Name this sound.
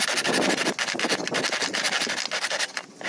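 hand saw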